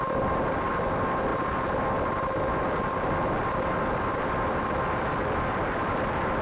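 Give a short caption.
Finwing Traveler RC plane's electric motor and propeller running at a steady cruise, a constant-pitch whine over heavy wind rush on the onboard camera's microphone.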